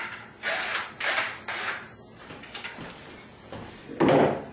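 A few short scraping rustles of wood being handled, then one loud wooden knock as a loveseat back slat is laid against the frame.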